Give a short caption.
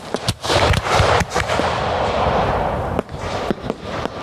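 A fireworks display fired at close range.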